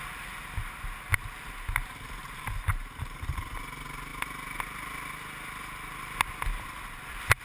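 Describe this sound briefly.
Off-road vehicle engine running under load while riding a bumpy dirt trail, heard through a helmet-mounted action camera's housing, with frequent knocks and rattles from the bumps.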